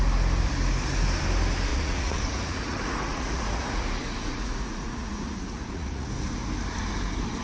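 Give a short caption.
Road traffic.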